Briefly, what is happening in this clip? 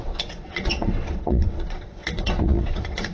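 Plumbing fittings and tools being handled and tightened: irregular clicks, knocks and rattles.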